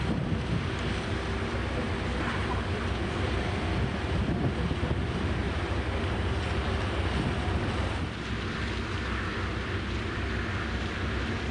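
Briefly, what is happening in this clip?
Ship noise aboard the ferry Schleswig-Holstein.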